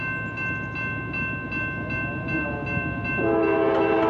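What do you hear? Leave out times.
Norfolk Southern diesel freight locomotives sounding their air horn in three long blasts as the train approaches.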